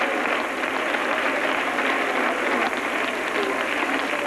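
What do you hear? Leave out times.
Congregation applauding.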